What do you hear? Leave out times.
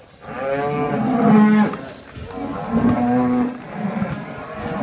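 Cows and calves mooing almost without a pause, many calls overlapping; some moos rise and fall and others are held long and steady. The cattle are calling as they are let out of their winter barn.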